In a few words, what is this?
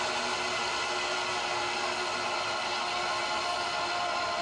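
zip line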